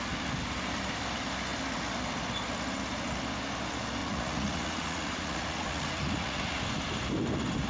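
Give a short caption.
Distant off-road vehicle engines running steadily as a Land Rover Lightweight tows a Hummer H2 and its loaded trailer.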